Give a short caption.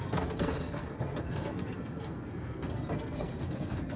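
The Currumbin Express sightseeing train running along its track: a steady rumble with frequent short clicks and knocks from the wheels on the rails.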